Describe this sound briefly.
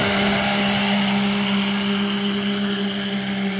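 Diesel engine of a Dodge pickup held at high revs under full load while pulling a weight-transfer sled.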